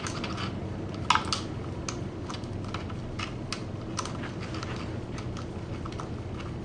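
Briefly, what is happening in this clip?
Small plastic and metal parts of a Traxxas Rustler RC truck clicking and rattling under a hex driver as the shocks are screwed onto the chassis, in irregular bursts of sharp clicks.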